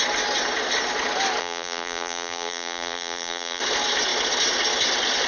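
Tractor engine running steadily while its hydraulic front loader lifts a bucket of manure, with small clicks and rattles from the loader.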